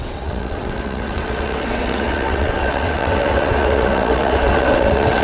Soundscapes > Urban
A tram passing the recorder in a roundabout. The sound of the tram can be heard. Recorded on a Samsung Galaxy A54 5G. The recording was made during a windy and rainy afternoon in Tampere.